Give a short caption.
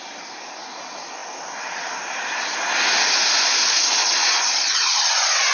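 Radio-controlled model jet's engine running at full power on its takeoff run and climb-out.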